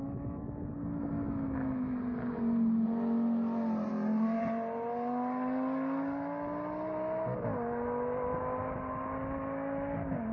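Audi R8's V10 engine through a QuickSilver sports exhaust, accelerating hard with its note climbing steadily, then two quick upshifts where the pitch drops sharply, the first about three-quarters of the way through and the second near the end.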